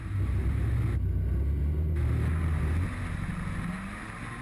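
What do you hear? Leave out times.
Onboard sound of a race pickup truck's engine under hard acceleration on a wet track, its pitch climbing and dropping back several times as it is run through the gears and on and off the throttle, over a steady hiss of rain, spray and wind.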